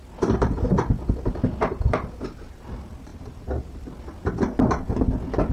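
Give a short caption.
Irregular knocks, clunks and scrapes as a drawer of an IKEA Alex drawer unit is handled and slid in and out of its white carcass during assembly.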